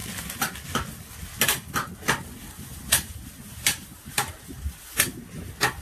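Cleaver and knife blows chopping goat meat on wooden log chopping blocks: about a dozen sharp, irregularly spaced knocks.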